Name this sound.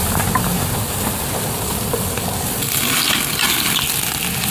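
grilling steak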